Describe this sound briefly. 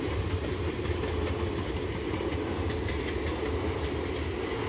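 Empty covered hopper cars of a freight grain train rolling past at about 28 mph.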